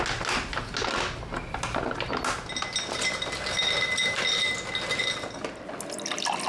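Raw cashews poured from a plastic bag into a glass Ball mason jar, rattling and clinking against the glass. Near the end, water starts pouring into the jar.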